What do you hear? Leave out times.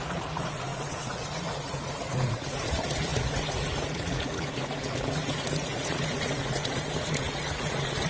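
Stream water running and splashing steadily over rocks and a bamboo-slat panai pari fish trap set in the flow.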